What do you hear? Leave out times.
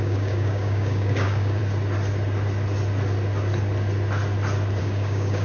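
A steady low electrical hum, with a few faint light taps.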